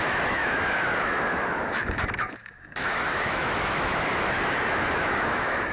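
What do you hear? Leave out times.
A model rocket in flight, heard from its own onboard camera: a loud, steady, overloaded rush of motor exhaust and wind over the airframe.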